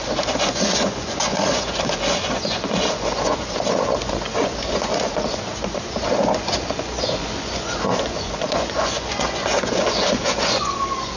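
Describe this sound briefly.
Irregular rustling, scratching and small clicks of fingers pushing a dashcam power cable into the edge of a car's headliner.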